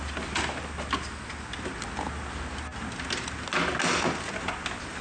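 Plastic vehicle grille being pushed back into place: a series of irregular plastic clicks and knocks, the loudest about four seconds in.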